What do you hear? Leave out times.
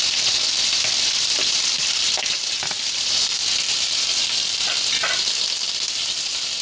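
Sliced onions sizzling steadily in hot oil in an enamel pot, with a metal spoon scraping and knocking against the pot now and then as they are stirred.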